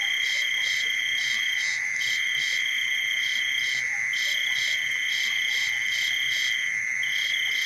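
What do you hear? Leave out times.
A dense mix of mole cricket, field cricket and giant water bug calls.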